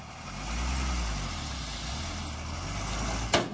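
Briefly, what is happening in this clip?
Komatsu D20P bulldozer's diesel engine working, its pitch rising and falling under load.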